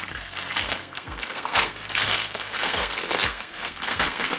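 Gift wrapping crinkling and rustling in uneven handfuls as a large wrapped item is opened by hand.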